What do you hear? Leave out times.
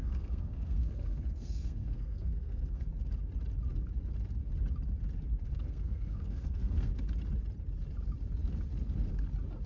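A 1999 Chevy Astro van driving, heard from inside the cab.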